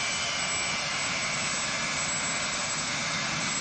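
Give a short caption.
Pratt & Whitney JT3D turbofans of a Boeing 707 freighter running at taxi power as it passes: a steady high whine over a broad jet roar.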